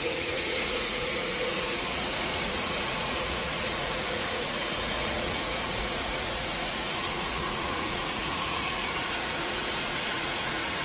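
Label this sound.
paper cutting machine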